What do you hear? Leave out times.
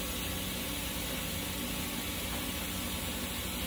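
2008 Tsugami SS20 Swiss-type CNC lathe running under power: a steady machine hum and hiss.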